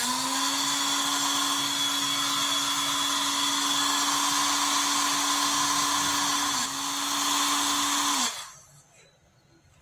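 Hot-air rework station's blower running: a steady motor hum with a rush of air that rises briefly in pitch as it starts, dips for an instant near seven seconds, and cuts off about eight and a half seconds in. The hot air is reflowing the solder to seat the reprogrammed IC back on the circuit board.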